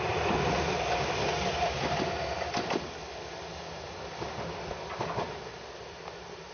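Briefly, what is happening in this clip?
A purple single-car Keifuku Randen (Kitano Line) train passing close by.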